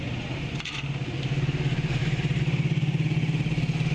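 A small engine running steadily with a fast, even pulsing beat, growing louder about one and a half seconds in. A single sharp click about a second in.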